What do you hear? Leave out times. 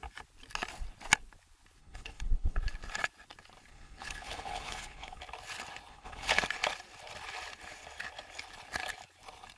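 Camera brushing and scraping through tall grass and weeds.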